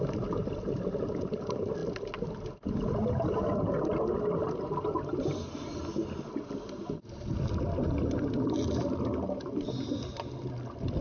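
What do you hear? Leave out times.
Underwater bubbling and gurgling of a scuba diver's exhaled air from the regulator, coming in waves of breaths, with short hisses between them.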